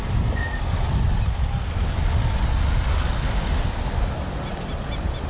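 Game-drive vehicle driving slowly along a dirt track, a steady low rumble with wind buffeting the microphone. About four and a half seconds in, a quick run of high, short twittering calls starts, about three a second.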